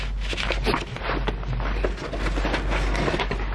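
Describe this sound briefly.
Paper and cardboard rustling with a few sharp light knocks, as a paper envelope and a ribbon-tied cardboard gift box are handled and lifted out of a cardboard shipping box.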